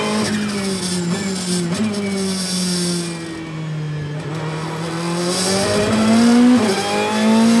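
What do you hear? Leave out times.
Ferrari 488 GT Modificata's twin-turbo V8 at race pace, heard from inside the cockpit. The engine climbs in pitch under full throttle with sharp drops at each upshift.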